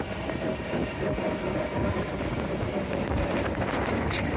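Expedition Everest roller coaster train rolling along its track, wheels rumbling with scattered clacks and a faint steady whine.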